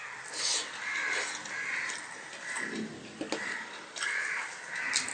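Fingers mixing and squeezing rice with vegetables on a steel plate, with a few sharp wet clicks of eating. A crow caws several times in the background.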